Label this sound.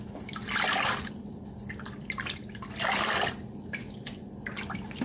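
sponge squeezing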